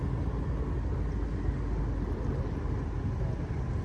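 Steady low rumble of wind on the microphone and road noise from riding a moving vehicle along the street.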